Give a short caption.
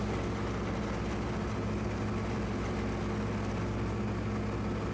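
A ship's engine running with a steady low hum under a continuous hiss of wind and water, as heard from a vessel under way at sea.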